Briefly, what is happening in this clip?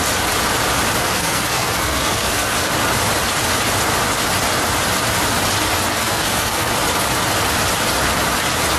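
Steady rain falling on a leafy tree: an even hiss that does not let up.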